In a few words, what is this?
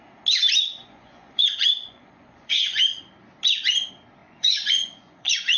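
parrot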